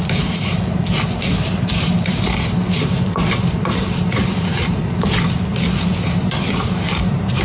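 A wooden spatula stirs raw glutinous rice and kaffir lime leaves in a dry pan. The grains rattle and hiss with repeated scrapes, a few sharper clicks of the spatula against the pan, and a steady low hum underneath. This is sticky rice being dry-toasted for khao khua, toasted rice powder.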